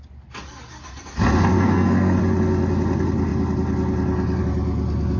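GMC pickup truck's engine starting up: it catches about a second in and settles into a loud, steady idle.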